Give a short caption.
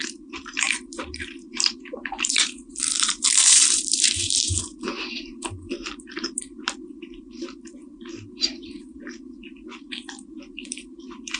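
Biting and chewing flaky croissant pastry, close-miked: crisp crackles as the baked layers break.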